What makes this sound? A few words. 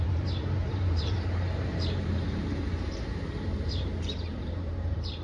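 bird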